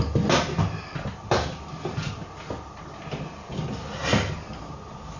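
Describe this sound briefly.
Handling noise.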